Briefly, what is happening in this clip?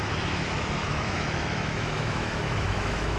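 Wind rushing over the microphone with the engine and road noise of a Yamaha motor scooter riding at low city speed.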